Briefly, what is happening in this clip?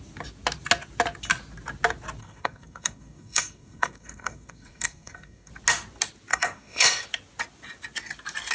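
Irregular small plastic clicks and snaps from a TP-Link AV1300 powerline adapter's snap-fit plastic case being pried apart by hand, its clips giving.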